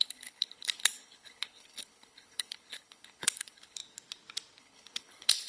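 Irregular small metal clicks and light scrapes as a TT Tokarev pistol's recoil spring and guide rod are worked into the steel slide by hand. The louder clicks come about half a second in and near the end.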